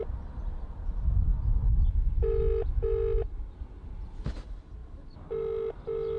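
British double-ring ringback tone from a mobile phone's speaker: the called line rings and goes unanswered, heard as three 'brr-brr' pairs about three seconds apart, the first cut short at the start. A louder low rumble comes between the first two pairs, and there is a short click near the end.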